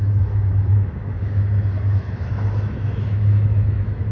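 Double-stack container freight train of well cars rolling past close by: a steady rumble of steel wheels on the rails with a strong low drone.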